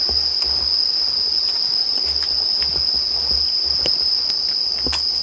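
Night insects keeping up one steady, high, unbroken trill, with faint footsteps on a paved path underneath.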